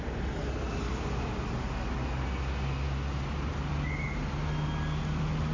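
Busy city street traffic: a steady din of vehicle engines, with one low engine drone growing slightly stronger and edging up in pitch as it runs.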